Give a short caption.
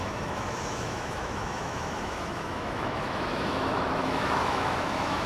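City traffic with buses.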